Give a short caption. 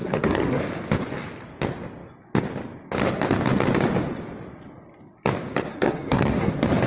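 Fireworks display: dense volleys of sharp bangs and crackling from bursting shells, each volley dying away in echo.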